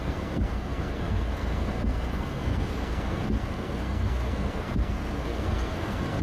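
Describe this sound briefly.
Heavy rain drumming on a car's roof and windshield, heard from inside the cabin, with the windshield wipers sweeping and a low rumble from the car underneath.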